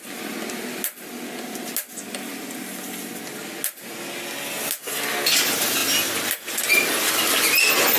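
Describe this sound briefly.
Hammer blows on a red-hot steel axe-head blank lying on a steel post anvil.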